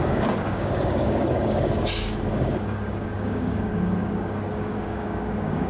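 Plastic tool cases and organizers being handled: a sharp click just after the start and a short hiss about one and a half seconds in, over a steady low hum.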